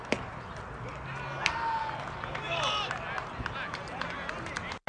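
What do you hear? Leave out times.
Several voices calling and chattering at once from around a baseball field, players and spectators.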